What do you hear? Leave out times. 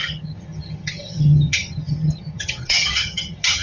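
Sounds of eating at a table: spoons clicking and scraping against ceramic bowls and plates. Scattered sharp clicks.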